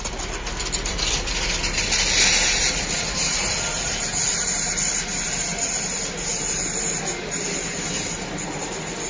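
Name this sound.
train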